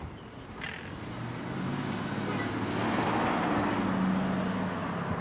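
A vehicle passing, its road and engine noise swelling to a peak about three and a half seconds in and easing off, with a low hum underneath. A brief harsh parrot squawk comes about half a second in.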